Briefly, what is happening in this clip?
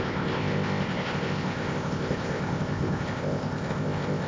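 Backyard metal-melting furnace running with its burner firing: a steady rushing drone of flame and blower air, with a low hum underneath.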